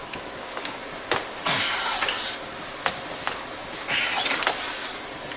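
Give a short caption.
Steel rocker patch panel clamped in a vise being bent by hand: scattered light clicks and ticks of the metal and clamp, with a few short scraping rustles as the gloved hands push on it.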